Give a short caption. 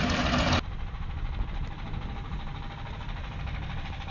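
Engine of a wooden river passenger boat running steadily, mixed with wind and water noise.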